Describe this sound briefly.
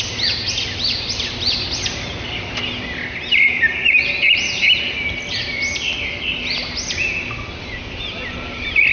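Wild birds chirping and singing in quick repeated notes.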